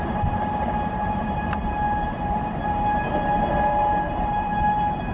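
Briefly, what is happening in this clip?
An AC double-decker express train rolling away on the rails.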